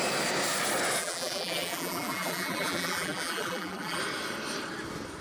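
Radio-controlled model propeller plane taking off at full power: a steady engine and propeller drone with a high whine that dips in pitch as it passes, then fades as it climbs away.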